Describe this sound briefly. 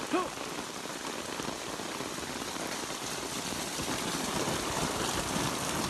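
Heavy rain falling steadily in a storm, a dense even hiss.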